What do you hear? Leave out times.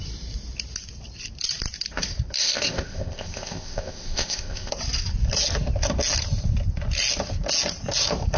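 Socket ratchet clicking in irregular runs as the nuts holding a strut brace onto a BMW E60's front strut tower are turned and tightened.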